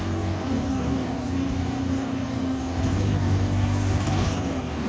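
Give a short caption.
Alexander Dennis Enviro200 single-deck bus's diesel engine heard from inside the saloon, idling steadily.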